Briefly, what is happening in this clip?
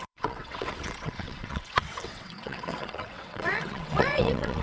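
Wind buffeting the microphone on an open lake, a steady low rumble under everything.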